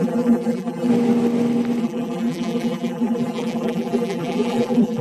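Steady drone inside a moving air-conditioned coach bus: engine and road noise with a constant low hum.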